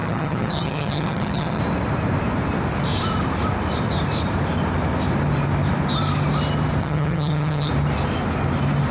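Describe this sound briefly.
Birds chirping in short, scattered calls over a steady outdoor background noise.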